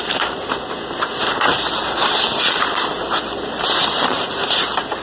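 A few scattered small clicks and taps, the sharpest about one and a half seconds in.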